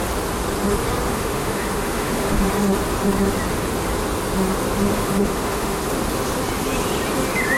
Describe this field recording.
strange bee-garden found in the wilderness: many beehives made in one carriage